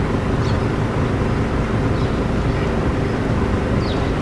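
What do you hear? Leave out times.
381 series electric train approaching slowly from a distance: a steady low rumble with a faint hum. Birds chirp briefly now and then over it.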